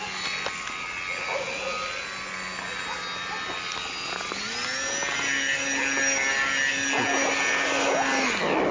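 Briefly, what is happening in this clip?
EPP foam radio-controlled model airplane's motor and propeller droning overhead, the pitch sinking slowly.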